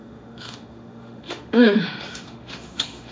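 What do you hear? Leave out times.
Crisp crunching and chewing of raw sweet pepper close to the microphone, a run of sharp crackling bites.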